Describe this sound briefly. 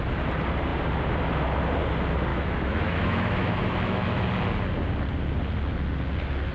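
Light aircraft engine and propeller running steadily, with wind rushing over the microphone in the open cockpit.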